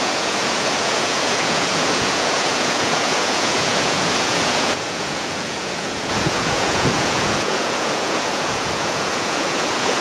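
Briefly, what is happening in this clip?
Swollen Cannon River floodwater rushing fast past and through the stone foundations of a ruined mill.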